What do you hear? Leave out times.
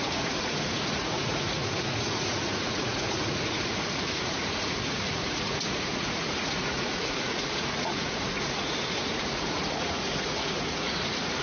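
Heavy rain falling on a street, pavement and grass: a steady hiss.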